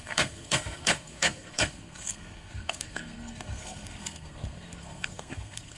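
Knocking on bamboo: six sharp strikes in quick succession, about three a second, then faint scattered clicks and taps.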